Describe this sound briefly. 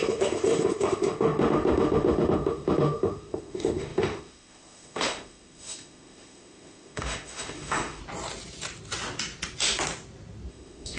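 Paper sachets of vanilla sugar and cream powder crinkling, snipped open with scissors and shaken out into a glass mixing bowl: light handling noises.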